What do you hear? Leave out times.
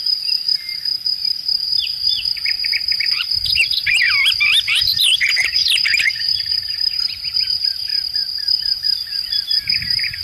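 A cricket's steady, high-pitched trill, with a songbird singing about five short, varied phrases over it.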